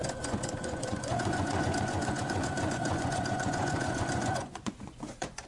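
Electric domestic sewing machine stitching, a fast even needle clatter over the motor's whine, which picks up speed about one and a half seconds in. The machine stops near the end, followed by a few single clicks.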